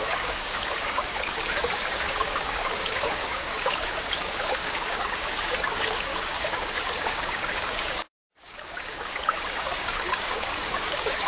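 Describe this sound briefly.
River water flowing: a steady, even rush.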